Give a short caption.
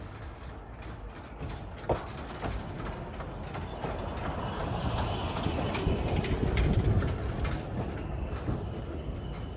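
Small steam tank locomotive and a wooden passenger carriage rolling slowly past at close range, with wheels clicking over the rail joints.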